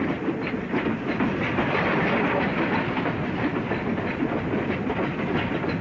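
Steam-hauled goods train running along the track, heard from the locomotive's footplate: a steady running noise with the clickety-clack of wheels over the rail joints.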